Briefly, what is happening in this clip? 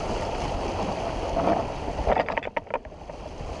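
Water rushing and splashing along the hull of a sailboat under way, with uneven gusts.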